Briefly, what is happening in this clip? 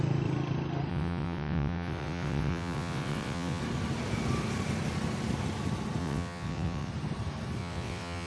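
Steady city road traffic noise.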